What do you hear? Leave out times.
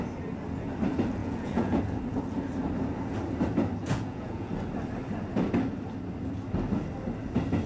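A JR Nara Line electric train running along the track, heard from inside the front car. There is a steady low rumble of the wheels on the rails, with irregular clacks as the wheels pass over rail joints.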